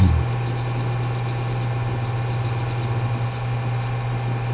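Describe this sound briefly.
A steady low electrical hum under an even hiss, with fine rapid ticking high up.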